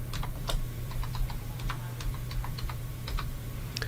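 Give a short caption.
Typing on a computer keyboard: a run of light, irregular key clicks, with a low steady hum underneath.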